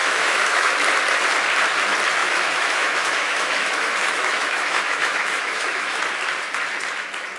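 A large seated audience applauding steadily, the clapping dying away near the end.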